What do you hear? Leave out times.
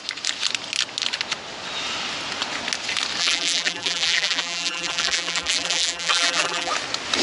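Irregular clicks, snaps and scrapes of small plastic cable clips being pressed into place and a thin power cable being tucked and handled.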